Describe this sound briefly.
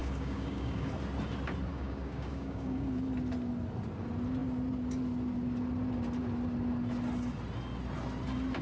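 Scania plow truck's engine running steadily, heard from inside the cab while plowing snow: a low rumble with a steady hum over an even rush of road and plow noise. A few sharp clicks break through at irregular moments.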